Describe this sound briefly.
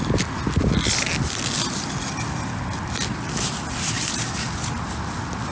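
Steel digging knife cutting and levering through grass turf and soil, a string of small crunches and scrapes.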